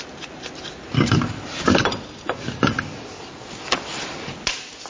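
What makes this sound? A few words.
impact gun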